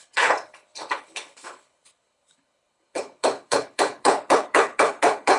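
A small hammer tapping on a wooden block: a few scattered taps, then after a short pause a quick, even run of about eleven blows, roughly four a second.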